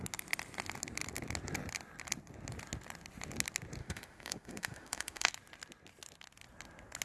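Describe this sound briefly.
Wood fire of branches and split logs crackling and popping.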